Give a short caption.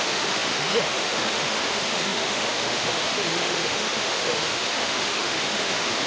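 Water rushing steadily over a rock slab in a shallow jungle cascade, an even unbroken rush.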